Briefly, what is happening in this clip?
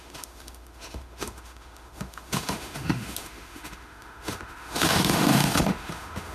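Packing tape being picked at with fingernails and peeled off a cardboard shipping box.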